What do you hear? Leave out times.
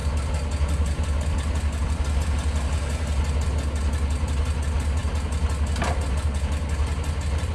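Boat engine idling steadily, a low, even drone.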